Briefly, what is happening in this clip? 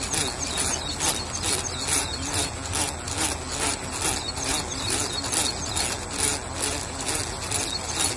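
Spinning reel cranked steadily to retrieve a spoon lure.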